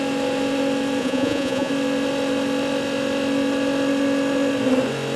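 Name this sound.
lathe motor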